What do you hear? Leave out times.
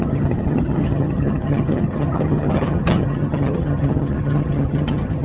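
J&H McLaren steam traction engine running and moving off while towing a trailer, with a steady, rapid mechanical clatter.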